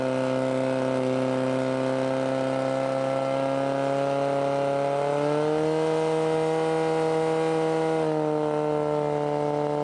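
Portable fire pump's engine running flat out while pumping water to two hose nozzles. Its steady pitch steps up a little about halfway through and eases back slightly near the end.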